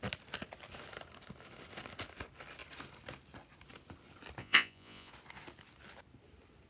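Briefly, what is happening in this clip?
Zipper on a hard plastic donut-shaped case being run open.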